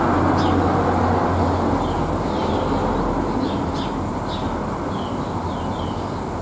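Small birds chirping faintly now and then, a dozen or so short high chirps over a low, steady background hum.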